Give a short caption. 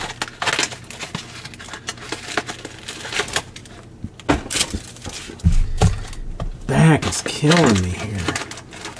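Card packaging being handled: wrappers and cardboard crinkling and tearing in an irregular run of crackles as hobby boxes and card packs are opened, with a few heavier knocks.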